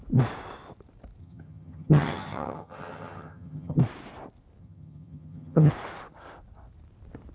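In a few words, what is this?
breathing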